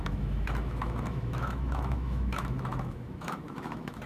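Children's plastic quad roller skates rolling over brick paving: a low rumble with irregular clicks and clacks, the rumble dropping away about two and a half seconds in.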